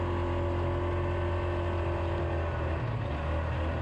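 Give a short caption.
Yamaha ATV's single-cylinder four-stroke engine running under way on a snowy trail, its pitch rising and falling with the throttle.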